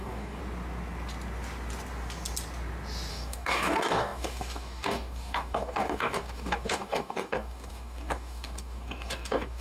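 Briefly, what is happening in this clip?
Clatter of hand tools and plastic engine-bay parts: a socket wrench and the air intake duct being handled.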